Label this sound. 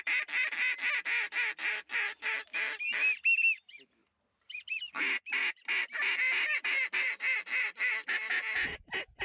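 goose call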